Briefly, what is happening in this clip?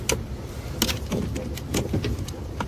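Scattered clicks and clatter of a portable jump starter's cable clamps being unclipped from the car's jump-start terminals and handled, over a low steady rumble.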